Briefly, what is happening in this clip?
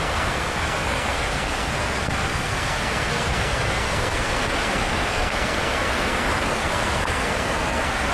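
Steady rushing of a mountain stream cascading down over rocks.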